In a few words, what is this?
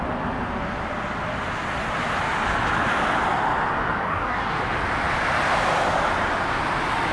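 road traffic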